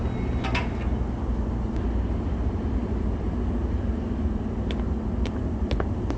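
Steady low background rumble, with a short cluster of sharp clicks about half a second in and a few single clicks near the end.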